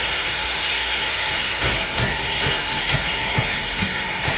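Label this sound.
steam locomotive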